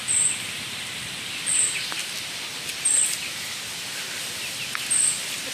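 Outdoor background with a short, high-pitched chirp repeating about every second and a quarter, and a few scattered sharp clicks.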